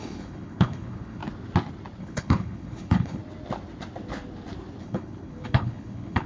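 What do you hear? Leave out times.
Basketball being dribbled on an asphalt driveway.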